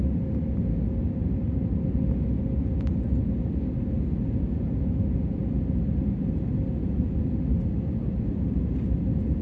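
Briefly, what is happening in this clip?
Jet airliner cabin noise on final approach with flaps extended: a steady low rumble of engines and airflow with a constant hum.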